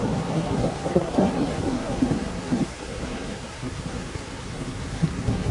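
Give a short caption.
A loud, uneven low rumble with no distinct strokes.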